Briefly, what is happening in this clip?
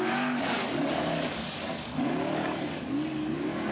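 Formula Offroad hill-climb buggy's engine revving hard in repeated surges.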